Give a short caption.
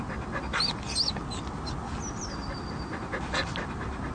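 Terrier-type dog panting close to the microphone.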